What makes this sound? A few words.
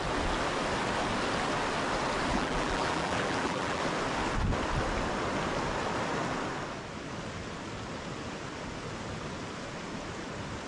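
stream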